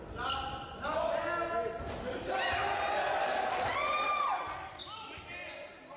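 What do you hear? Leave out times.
Basketball game sound in a gym: a ball bouncing on the hardwood court among indistinct players' and spectators' voices, echoing in the large hall.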